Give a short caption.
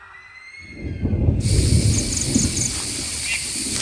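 A faint held film-score tone fades out.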